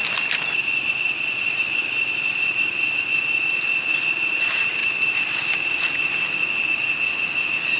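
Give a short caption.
Continuous insect chorus: a steady high-pitched trill, with scattered light clicks over it.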